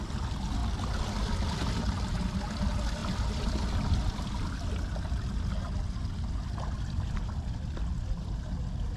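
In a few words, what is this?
draining water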